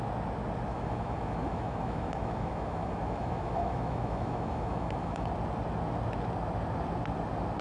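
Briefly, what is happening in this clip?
A recurve bow shot.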